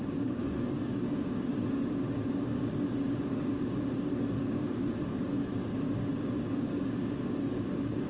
Sound effects > Other mechanisms, engines, machines
Domestic boiler firing up
A domestic floor-heating oil system boiler ignites, runs, and stops when the cycle is complete, and the water starts circulating beneath ceramic floor tiles. The boiler fan kicks in once the fuel starts burning in the chamber.
boiler, ignition, running, starting